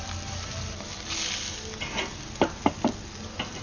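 Food sizzling on a charcoal barbecue grill while metal tongs lift grilled courgette slices off the grate, with a brief louder hiss about a second in and three sharp clacks about two and a half seconds in.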